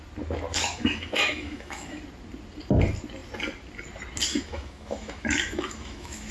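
Close-miked gulps of milk from a glass, then the glass set down on the table with a thump about two and a half seconds in. After that, wet mouth sounds and a bite into a croissant near the end.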